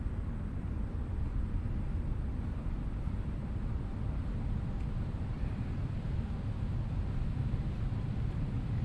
stereofeldaufnahmen im september 07 mittags
project: klang raum garten/ sound in public spaces - in & outdoor nearfield recordings
stadtgarten park, hinterer kiesweg